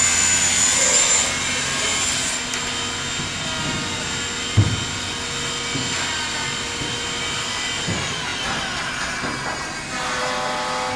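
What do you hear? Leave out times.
Door sizing machine running, its motor-driven saw heads trimming the edges of a panel door as it is pushed through, with the dust extraction drawing alongside.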